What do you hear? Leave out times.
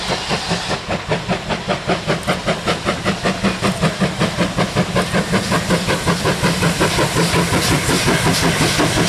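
A GWR 5101 class 'Large Prairie' steam tank engine working a train past, with a loud steady hiss of steam and exhaust.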